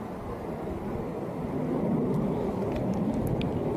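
Low, steady outdoor rumble that swells about two seconds in, with a few faint clicks in the second half.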